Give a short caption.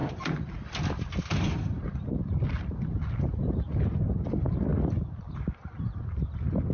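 Ford F-350 Super Duty pickup's tailgate being opened: a quick run of sharp clicks and clanks as the latch releases and the gate drops onto its support cables.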